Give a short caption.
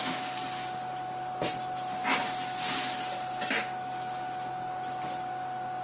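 Plastic dustpan and hand brush being handled in short spells of brushing and scraping, with one sharp tap.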